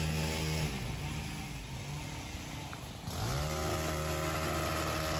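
Petrol hedge trimmer's small two-stroke engine revving in bursts. It runs at speed, drops back after about a second, then revs up again a little past the middle and holds there.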